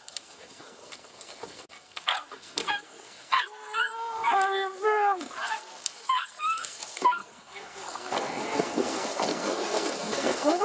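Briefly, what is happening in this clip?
Hunting dogs barking in short groups of sharp barks, several times over, at an animal holed up in a den. A longer run of higher yelps comes later.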